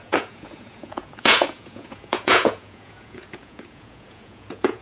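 Hard plastic container with a clip-on lid being handled: a series of sharp plastic clicks and clacks, the two loudest about a second and a half and two and a half seconds in.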